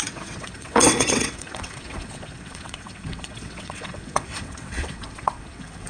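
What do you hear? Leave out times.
A spoon scraping and clinking against a glass bowl as khoya is knocked out into the pot.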